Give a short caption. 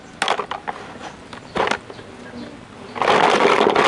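Small plastic toy kitchen pieces clicking and knocking a few times.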